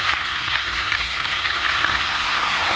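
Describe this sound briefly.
Stuffed tinda (round gourds) sizzling steadily as they shallow-fry in hot ghee in a kadai, with a few light clicks of a spoon against the pan as they are turned.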